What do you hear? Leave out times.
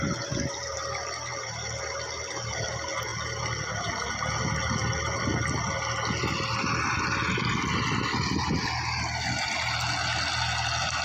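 New Holland 3630 tractor's diesel engine running steadily.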